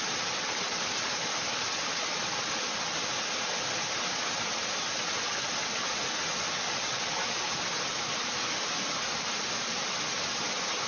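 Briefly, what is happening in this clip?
Shallow rocky stream rushing steadily, water spilling over a small cascade.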